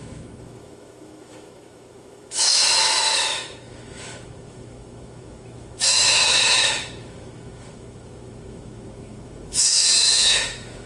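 A man breathing out forcefully three times during barbell rows, each breath a loud rush of air about a second long, a few seconds apart, timed with the pull of each repetition.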